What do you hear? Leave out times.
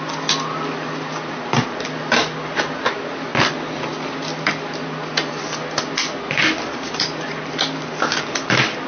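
Irregular clicks and taps of trading cards and rigid plastic top loaders being handled and set down on a table, over a steady low hum.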